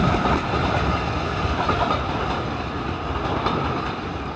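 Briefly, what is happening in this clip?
Steam-hauled passenger train passing close beneath.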